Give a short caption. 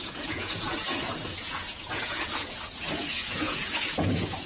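Water running steadily from a hose onto a wooden cutting board and fish as they are rinsed, with a few knocks as the fish and knife are handled.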